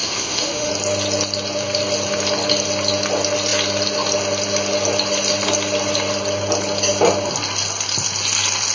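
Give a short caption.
Mackerel fillets frying in oil in a nonstick pan, a steady sizzle, with a few sharp knife knocks on a plastic chopping board as ginger is sliced.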